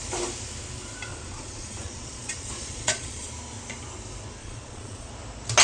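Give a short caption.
Chicken and masala sizzling in a steel kadhai while a steel spatula scrapes and clinks against the pan.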